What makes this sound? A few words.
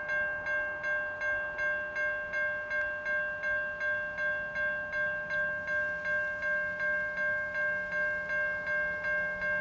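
level crossing bell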